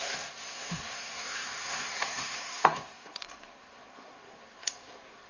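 Rustling movement with a low knock about a second in, then sharp clicks near three and five seconds over quiet room tone.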